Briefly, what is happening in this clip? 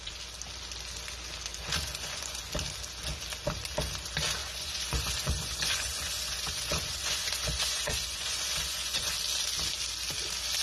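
Corned beef, onions and rice sizzling as they fry in a steel wok.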